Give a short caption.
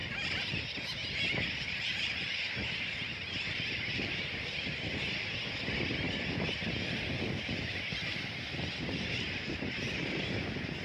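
Many birds calling at once in a continuous, dense chorus of squawks and squeals, over the low rumble of surf and wind on the microphone.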